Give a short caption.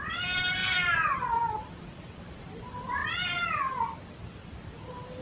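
Cats yowling at each other.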